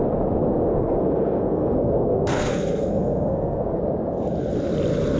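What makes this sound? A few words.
ocean waves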